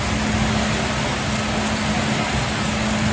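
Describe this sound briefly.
Tennant walk-behind and rider floor scrubbers running: the steady drone of their vacuum and brush motors, a constant hum over an even hiss.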